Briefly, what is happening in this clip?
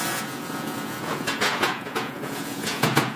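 Metal-fabrication workshop noise: machinery running steadily, with scattered sharp metallic knocks and clatter from work on aluminium frames.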